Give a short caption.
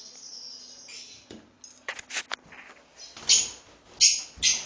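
African lovebirds calling: shrill, high-pitched screeches.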